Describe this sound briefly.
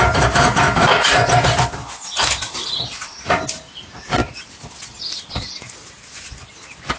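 Metal tool parts handled on a workbench.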